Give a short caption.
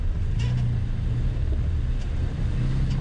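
Off-road truck's engine running at a low, steady crawl, with tires crunching and knocking over rocks and dirt, heard through a camera mounted low on the outside of the vehicle beside the wheel.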